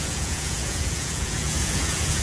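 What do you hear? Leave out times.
Steady outdoor hiss, even and unbroken, with a faint low rumble beneath and no distinct events.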